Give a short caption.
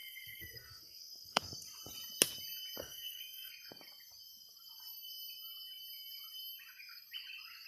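Outdoor ambience.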